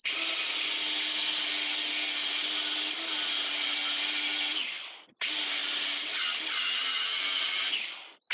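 Ryobi angle grinder grinding the steel edge of an anvil to radius the corner, its motor whining steadily under load. It runs in three spells, stopping and winding down about four and a half seconds in and again near the end, then starting up again each time.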